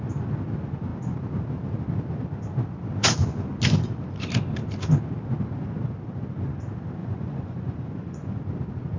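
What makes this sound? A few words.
air rifle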